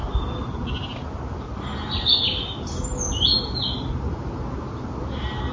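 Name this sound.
sheep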